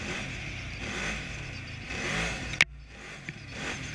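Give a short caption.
ATV engine running under the rider along a trail.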